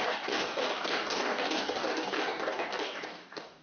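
Audience applause: many hands clapping, dying away near the end.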